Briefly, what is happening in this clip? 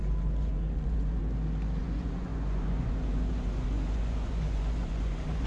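Excavator's diesel engine running steadily under a constant rushing noise.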